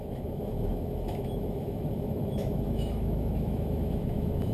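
Diesel railcar's engine and running gear rumbling steadily as the train pulls slowly away from a station, growing gradually louder, with a few faint clicks and creaks.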